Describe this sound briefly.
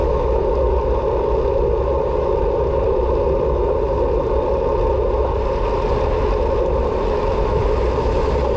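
Steady rush of wind and road noise picked up by a camera riding along on a moving bicycle, with a constant low rumble underneath.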